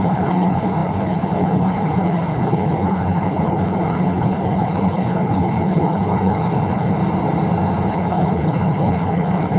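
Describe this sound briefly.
Test noise played loud through a stack of subwoofer boxes and line-array speakers while the system is measured and tuned: a steady, unbroken rushing noise, heaviest in the low end.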